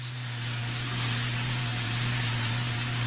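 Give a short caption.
Tap water running in a steady hiss through hoses into pearl-washing drums, over a steady low hum.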